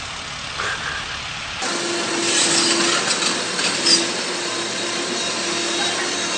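Low outdoor rumble at first, then, from about one and a half seconds in, a Doosan DX225 hydraulic excavator working on a brick-and-concrete building. Its engine runs with a steady, repeating hum, and concrete and brick rubble crunches and clatters, loudest over the next couple of seconds.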